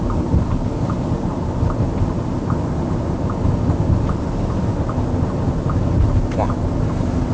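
Steady low rumble of road and engine noise inside the cabin of a Bentley Bentayga cruising on a highway.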